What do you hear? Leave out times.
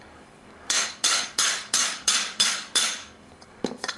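Crown race setting tool struck repeatedly against a bicycle fork's steerer tube, driving the crown race down onto the fork crown. The metal-on-metal strikes ring.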